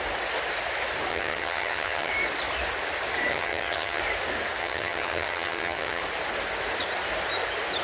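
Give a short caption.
River water flowing: a steady, even rush of moving water.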